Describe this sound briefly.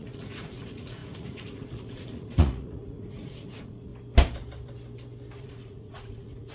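A freezer door being opened and shut, with the freezer bag of chicken being put away: some light handling.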